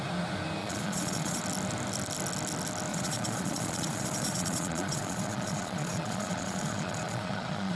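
Kossel Mini delta 3D printer printing: its stepper motors whir in short notes that keep changing pitch as the print head moves, over a steady hum from the hotend cooling fan, with a spell of fine high clicking in the middle.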